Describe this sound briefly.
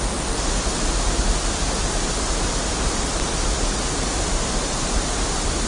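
Steady pink-noise test signal from a loudspeaker, an even hiss with no change, used to measure a microphone's frequency response.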